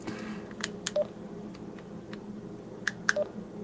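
Retevis RT52 handheld radio's controls being worked: several faint clicks, with two short beeps from the radio, one about a second in and one near the end.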